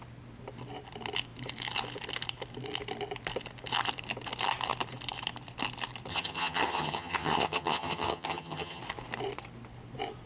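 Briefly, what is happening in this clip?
A foil baseball-card pack wrapper being torn open and crinkled by hand.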